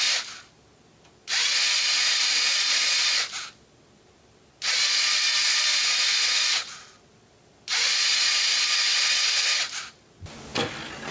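Small electric motor and plastic gear train of a LEGO Technic cam mechanism whirring in runs of about two seconds, with pauses of about a second between them, each run stepping the mechanical display to its next digit. One run ends just after the start and three more follow, then a few sharp clicks near the end.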